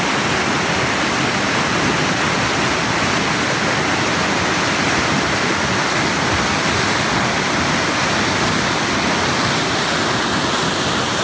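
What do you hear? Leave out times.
A river in flood: fast brown floodwater rushing and churning over rocks in a steady wash of noise.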